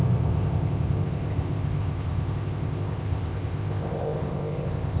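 Semi-truck engine drone and road noise heard from inside the cab while cruising at highway speed, a steady low hum that swells slightly near the end.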